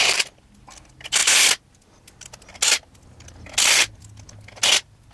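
Socket ratchet in short bursts of rapid clicking, five times, as it runs down the bolts holding the lower blower-drive pulley to the engine's crank hub.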